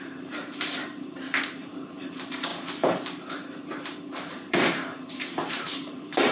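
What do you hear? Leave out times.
Sneakers stomping and scuffing on a hardwood floor during dancing.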